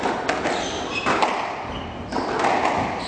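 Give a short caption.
Squash rally.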